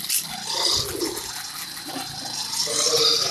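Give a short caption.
Wltoys 12428 radio-controlled buggy's electric motor and gears whining in bursts as the throttle comes and goes, with the tyres rolling on paving blocks.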